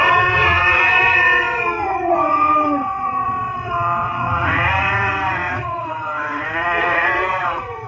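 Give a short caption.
Rival tomcats caterwauling: long, wavering yowls that rise and fall in pitch, almost without pause, at times two voices at once.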